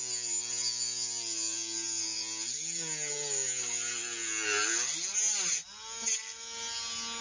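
Parkside cordless rotary tool with a cutting disc cutting into a hard model wall piece: a small motor whine with a gritty cutting hiss, its pitch held low and wavering as the disc bites, dipping sharply around two-thirds through. Near the end the disc comes free of the work and the tool runs on with a steadier, higher whine.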